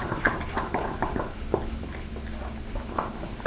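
Metal fork stirring flour batter in a glass mixing bowl: light, irregular taps and scrapes against the glass, with one louder clink near the end.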